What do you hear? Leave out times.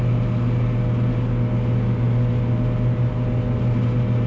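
New Holland TM165 tractor's six-cylinder diesel engine running steadily at road speed, heard from inside the cab.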